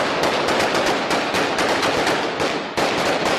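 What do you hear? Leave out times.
Dense, continuous automatic gunfire from rifles, many rapid shots overlapping with no pause.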